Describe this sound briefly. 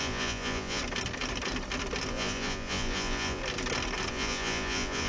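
Ridgid K9-204 FlexShaft drain cleaner running, its drill-driven cable spinning inside the kitchen sink drain pipe: a rapid, even rattle over a steady motor whine.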